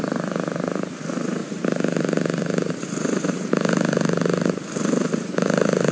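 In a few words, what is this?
cat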